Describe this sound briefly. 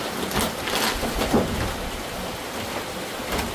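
Steady rain falling, with scattered sharper ticks and knocks.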